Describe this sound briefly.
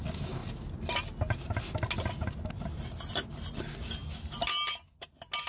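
Light metal clinks and scraping as a manual gearbox's bellhousing and clutch release fork are wiped clean with a rag, coming in clusters of quick clicks.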